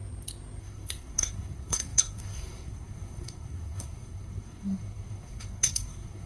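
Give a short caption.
Metal spoon clinking against a small glass bowl of soup as it is scooped, about a dozen sharp uneven taps.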